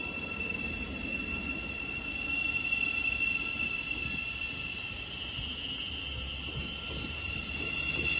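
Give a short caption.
Thameslink Class 700 electric multiple unit pulling out along the platform.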